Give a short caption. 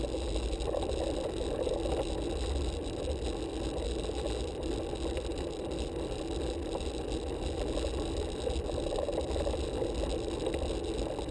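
Steady muffled rumble and light rattle of a road bike rolling uphill on tarmac, picked up through a handlebar-mounted camera.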